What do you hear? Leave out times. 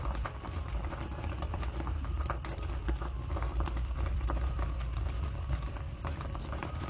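Steady low rumble of a lit gas burner under a wok, with scattered crackles and clicks over it.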